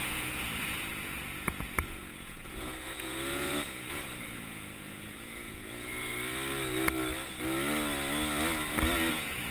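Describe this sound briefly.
Pit bike being ridden on a dirt trail, its small engine revving up and down as the throttle is opened and closed, with a few sharp knocks and clatters. In the later part the engine runs lower and quieter.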